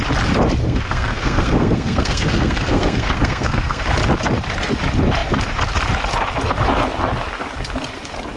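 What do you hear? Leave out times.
Wind rushing over the microphone of a camera mounted on a mountain bike riding a forest dirt trail, with the tyres running on dirt and the bike rattling over the rough ground in quick knocks.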